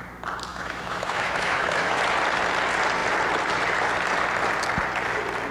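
Congregation applauding, faint, building up over a second or so, holding, and dying away near the end.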